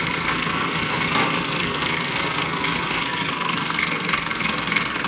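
Diesel engine of an ACE hydra pick-and-carry crane running steadily with a constant low hum while the crane holds a tanker truck's front end up on its hook.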